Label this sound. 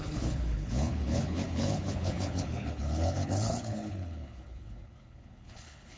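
car engine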